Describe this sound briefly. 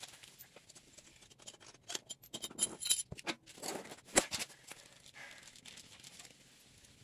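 Handling noise from fitting a go-kart wheel: scattered clicks, knocks and rustling.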